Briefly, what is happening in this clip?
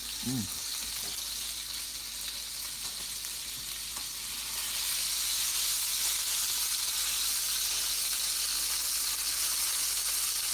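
Hamburger patty sizzling in an electric skillet.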